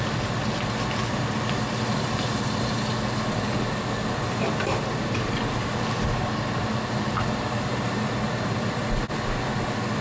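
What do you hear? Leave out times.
A steady low mechanical hum.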